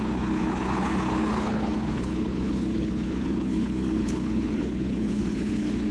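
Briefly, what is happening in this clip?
Volvo FL fire engine's diesel engine running steadily as it pulls out.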